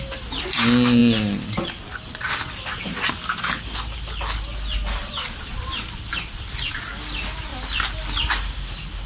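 Chickens clucking, with many short, high, falling peeps throughout and one louder drawn-out call about half a second in, over scattered clicks and knocks.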